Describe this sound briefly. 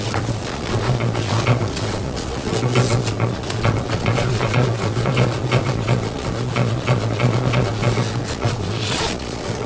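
Soft cloth wiping and rubbing over a mini amplifier's casing and control knobs, with many small irregular taps and rustles from gloved hands handling it. A steady low hum runs underneath.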